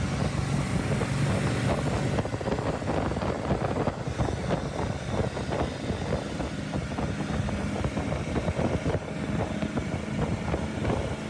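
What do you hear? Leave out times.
Rebuilt 1975 Chrysler 360 small-block V8 marine engine running steadily.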